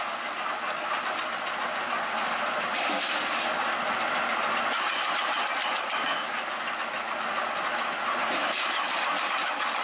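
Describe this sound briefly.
Tractor PTO-driven drum wood chipper chipping branches.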